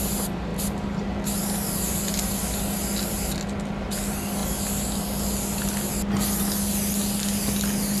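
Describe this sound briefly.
Aerosol spray paint cans hissing as they are sprayed onto a steel freight car.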